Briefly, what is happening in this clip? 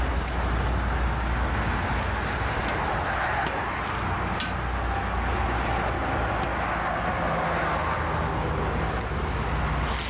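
Steady low rumble of outdoor background noise, with a few short sharp clicks and knocks as the steel smoker door and its spring handle are handled.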